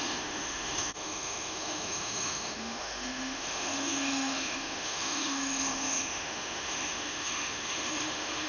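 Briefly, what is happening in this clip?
A Foredom flex-shaft rotary carver with an abrasive bit spins against the wood, grinding and sanding it, its motor whining steadily under a gritty rasping.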